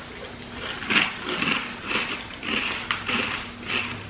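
Crunching of a mouthful of granola-like cereal of almonds, whole-grain flakes and seeds being chewed, a crunch about every half second.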